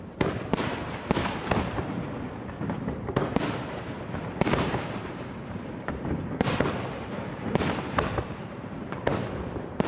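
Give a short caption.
Large class F4 display fireworks.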